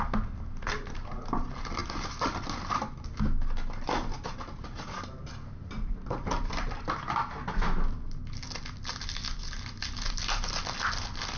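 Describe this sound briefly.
Trading-card pack wrappers being torn open and crumpled, with a cardboard hobby box being handled: a run of irregular crinkling, tearing rustles and small clicks.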